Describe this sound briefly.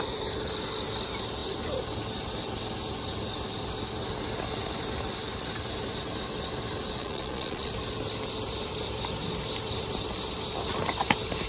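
Crickets trilling steadily, a regular pulsing chirp.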